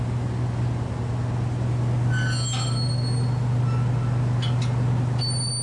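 A boat's engine drones steadily at a low pitch. High metallic squeaks come about two seconds in and again near the end, with a couple of clicks between, from the metal stairway railings and gate being handled.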